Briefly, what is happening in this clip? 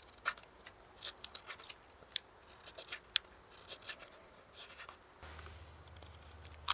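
Hook knife cutting shavings from the bowl of a wooden spoon: a series of short, crisp slicing cuts at irregular intervals.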